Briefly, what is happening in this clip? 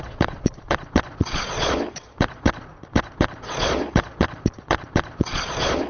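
Figure skate blades on ice.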